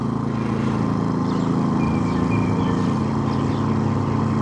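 Two inverter generators, a Dinking DK2300i-M and a Harbor Freight Predator 1600/2000, running together on low idle with a steady engine hum, heard from about 22 feet. A sound meter reads about 60 decibels.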